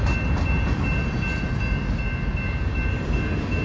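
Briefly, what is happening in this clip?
Freight train of centerbeam flatcars and boxcars rolling steadily past, a continuous low rumble of steel wheels on rail.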